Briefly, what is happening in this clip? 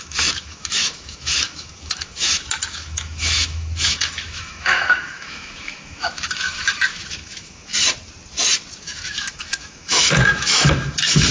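Aerosol can of Magnaflux crack-detection developer being handled, shaken and sprayed in short bursts into a cylinder bore of a Toyota 1HD-T diesel block.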